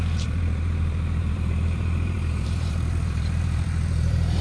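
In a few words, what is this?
engine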